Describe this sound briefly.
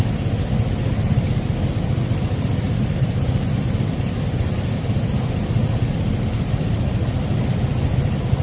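Steady low engine rumble that stays even throughout, with no knocks or impacts.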